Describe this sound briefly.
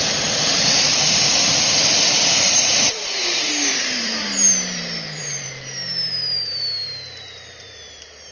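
Jet Central Falcon 100 model gas turbine running with a loud rush and high whine.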